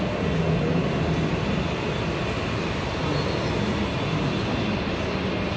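Steady rumbling hum of O scale model trains running on the club layout's track loops, with a low wavering drone underneath.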